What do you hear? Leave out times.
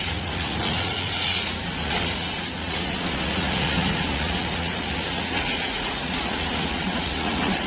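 High-pressure washer jet spraying water onto a tractor's engine and body, a steady hiss of spray with a low steady hum beneath it.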